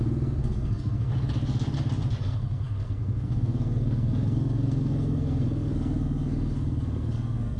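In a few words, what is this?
engine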